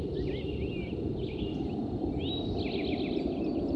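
Birds chirping and twittering over a steady low background rumble, with a thin held whistle late on.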